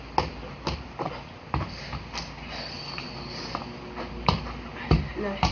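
Irregular knocks and thuds of crutches and feet on artificial grass while a football is kicked about, about eight sharp hits in all, the loudest near the end.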